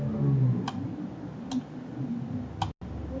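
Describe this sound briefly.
Computer mouse clicking: about seven single, sharp clicks spaced irregularly, over a faint low background hum.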